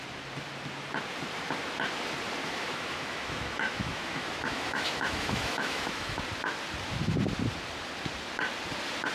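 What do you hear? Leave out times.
Knife chopping on a wooden cutting board.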